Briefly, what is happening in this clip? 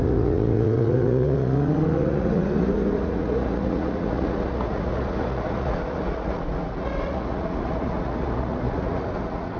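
Motorcycle engine accelerating on the road.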